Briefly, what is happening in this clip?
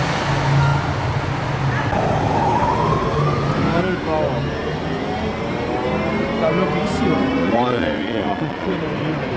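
Ford Puma Rally1 car's turbocharged four-cylinder engine running at low revs.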